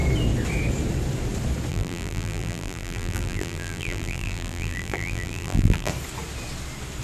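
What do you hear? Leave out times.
Thunder from a lightning strike about 2 km away, a low rumble that slowly dies away.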